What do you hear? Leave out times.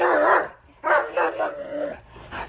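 German Shepherd dog whining and yelping excitedly in several bursts, each one quickly rising and falling in pitch.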